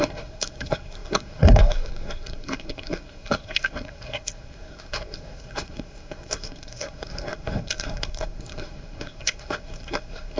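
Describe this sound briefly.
A person eating noodle soup: chewing, with scattered sharp clicks of a metal fork and spoon against a ceramic bowl.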